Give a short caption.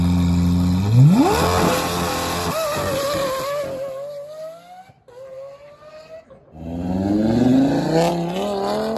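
Car engines revving and accelerating hard as cars pull away one after another, the pitch climbing and dropping again and again.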